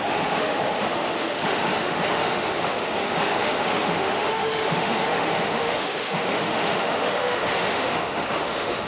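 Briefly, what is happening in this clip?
Electric commuter train pulling away along the platform, its motors whining in a slowly rising pitch as it speeds up, over steady wheel and rail noise with a clickety-clack from the wheels.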